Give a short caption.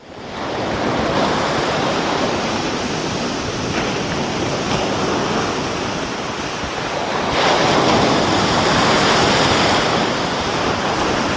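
Ocean surf.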